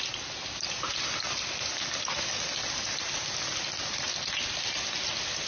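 Food frying in hot oil: a steady sizzle with scattered sharp crackles.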